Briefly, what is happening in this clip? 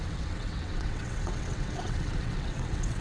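Hot oil bubbling and sizzling around small pieces of chicken deep-frying in a miniature ceramic pot, over a low steady rumble.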